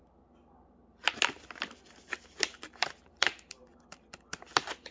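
Plastic snack pouch crinkling as it is handled and turned over in the hands, a quick irregular run of sharp crinkles starting about a second in.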